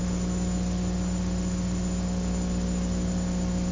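Steady electrical hum with a faint hiss, a recording's noise floor with no other sound over it.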